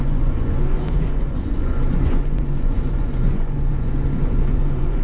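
Bobcat E42 mini excavator's diesel engine running steadily under load, heard from inside the cab, while the hydraulics move the digging arm. A few light knocks come about half a second in.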